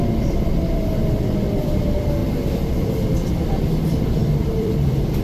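Inside a moving MTR SP1900 (IKK-train) electric multiple unit: a steady low rumble of wheels on rail, with a faint motor whine that glides slowly down in pitch as the train slows alongside a station platform.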